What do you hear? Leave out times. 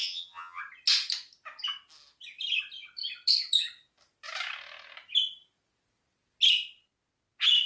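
Budgerigar chattering: a dense run of chirps, clicks and short warbled notes.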